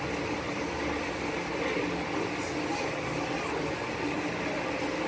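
Steady droning background hum with a constant low tone, under faint distant voices.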